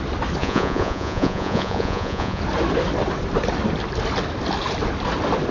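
Wind buffeting the microphone over choppy sea water washing against concrete breakwater blocks, with a steady rushing noise and scattered small splashes.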